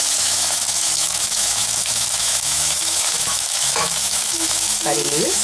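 Chopped onion frying in hot oil in a pan, with a steady sizzle. A single sharp click about three and a half seconds in.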